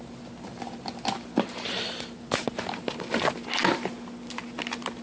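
Hands rummaging through a cardboard shipping box: rustling of cardboard and plastic wrap with scattered clicks, and several sharper knocks of packaged items bumping together, the loudest about three and a half seconds in.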